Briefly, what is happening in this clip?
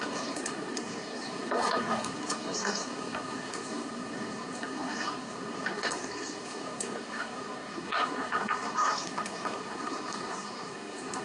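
Metal clinks and clicks of small hardware being handled and fastened by hand: a pillow block bearing, screws and a steel drawer slide, worked with a hand tool.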